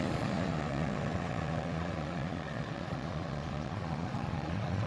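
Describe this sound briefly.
Road traffic going by.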